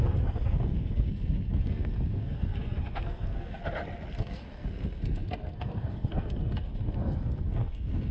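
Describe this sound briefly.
Wind rushing over the microphone of a mountain bike moving fast along a dirt trail, with a heavy low tyre rumble and frequent short clicks and rattles from the bike.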